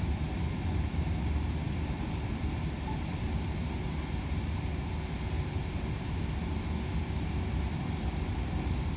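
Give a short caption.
Steady low drone inside the cab of a Volvo FH 500 truck cruising at motorway speed: its 13-litre straight-six diesel running under even load, mixed with tyre and wind noise.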